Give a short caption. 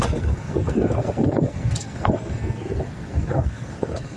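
Van engine and road noise inside the cab while driving at highway speed, a steady low rumble.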